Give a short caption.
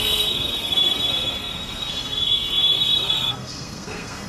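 Street traffic with car horns sounding.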